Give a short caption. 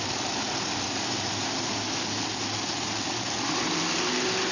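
Monster truck engines running loud and steady.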